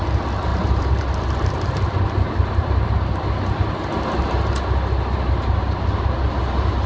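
Steady low rumble of a fishing boat's engine heard from the deck, with no speech.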